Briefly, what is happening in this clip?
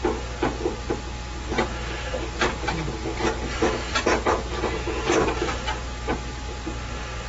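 Scattered light clicks and knocks of hands fitting parts on an RC biplane's wing and strut.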